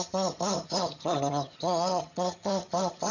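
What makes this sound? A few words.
tune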